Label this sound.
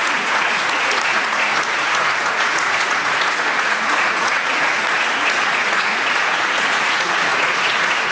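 audience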